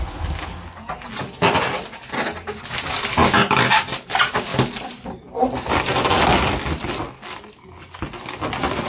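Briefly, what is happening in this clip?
Latex and foil balloons being handled and adjusted: irregular rustling, crinkling and rubbing with small clicks.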